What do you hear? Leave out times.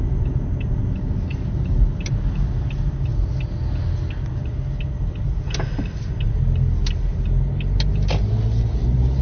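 Inside a moving car's cabin: a steady low rumble of the engine and tyres on the road.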